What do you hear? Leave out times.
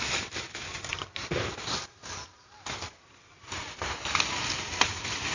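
Dry sugarcane leaves and stalks crackling and rustling as cut cane is handled.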